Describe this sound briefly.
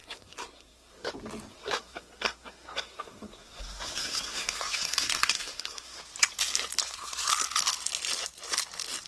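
Crunching and chewing of crisp salted roasted laver (gim) wrapped around rice.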